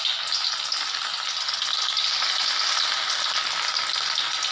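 Flour-battered fish deep-frying in hot oil: a steady sizzling hiss dotted with many small crackles.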